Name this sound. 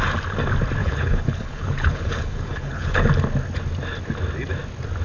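dog swimming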